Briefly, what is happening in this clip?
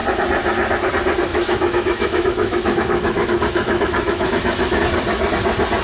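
LMS Black Five steam locomotive 45110 standing with a steady hiss of steam.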